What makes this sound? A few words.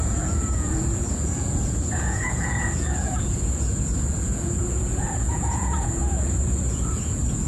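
rooster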